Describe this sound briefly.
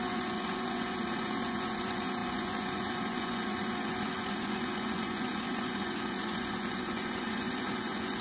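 Ridgid wet/dry shop vacuum running steadily, its hose sucking loose debris out of the inside of an AC condenser unit.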